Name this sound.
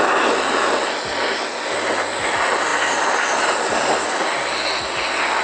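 blowtorch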